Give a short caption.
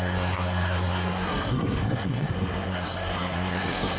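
Class 180 Adelante diesel multiple unit's underfloor diesel engines running with a steady low drone.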